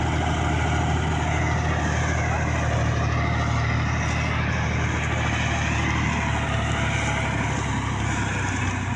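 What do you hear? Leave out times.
New Holland tractor's diesel engine running steadily while driving a front-mounted wheat reaper through the crop.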